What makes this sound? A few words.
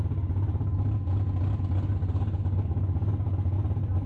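race car engine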